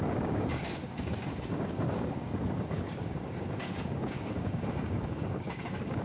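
Karakoram Express passenger coaches running at speed, heard from aboard: wheels clattering over rail joints with a few sharp clicks amid steady rushing noise.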